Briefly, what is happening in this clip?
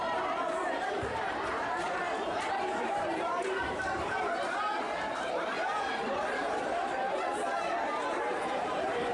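Many people talking at once: a steady babble of spectators' chatter, with no single voice standing out.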